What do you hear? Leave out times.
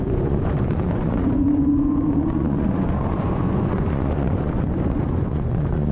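Caterham CSR260's Ford Duratec four-cylinder engine running hard on a track lap, heard onboard. Its note climbs several times under acceleration and drops back between, with constant wind rush across the open cockpit.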